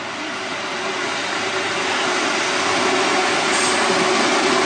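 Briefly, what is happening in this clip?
Seibu 4000 series '52 seats of bliss' electric train passing by.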